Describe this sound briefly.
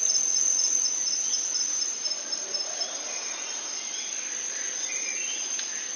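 Nature ambience of insects chirring in a steady, high, unbroken buzz.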